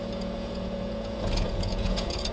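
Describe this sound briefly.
Truck-mounted scrap crane's engine and hydraulics running with a steady hum, heard from inside the crane cab.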